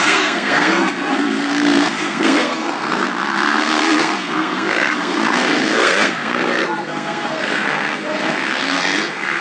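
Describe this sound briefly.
Motocross bikes running on the track, their engine pitch rising and falling, with voices mixed in throughout.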